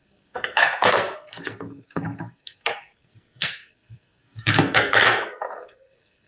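Screwdrivers and wiring being handled against a wooden switchboard box on a table: a series of separate knocks and short clattering sounds, loudest about a second in and again around five seconds in.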